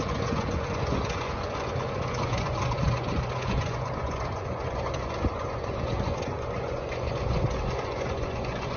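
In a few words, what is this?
tractor engine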